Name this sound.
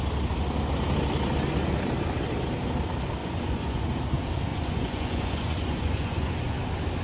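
truck engine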